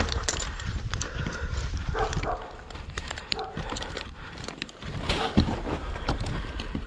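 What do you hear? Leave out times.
Heavy, laboured breathing of a climber going up a wooden utility pole, with irregular sharp knocks of steel climbing spurs digging into the wood.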